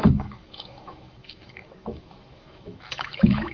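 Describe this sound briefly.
Fish being gutted by hand on a plastic cleaning tray: a few soft knocks and handling thumps.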